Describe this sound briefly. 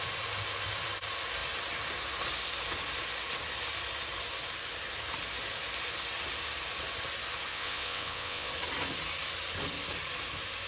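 Ground beef with diced onion and bell pepper sizzling steadily as it browns in a pot, stirred and broken up with a silicone spatula, with a few light scrapes.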